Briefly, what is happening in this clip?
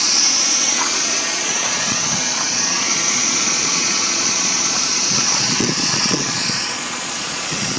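Handheld flame-thrower weed torch burning with a steady hiss, its flame played over weeds on gravel.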